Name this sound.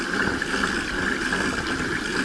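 kayak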